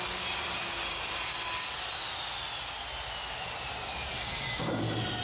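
Electric woodworking power tool running with a high whine that slowly falls in pitch over several seconds, over a steady rushing noise. A brief louder sound comes about four seconds in.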